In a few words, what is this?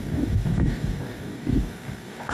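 footsteps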